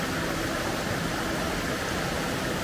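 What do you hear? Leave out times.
Creek water rushing over a small rock-ledge waterfall: a steady, even rush.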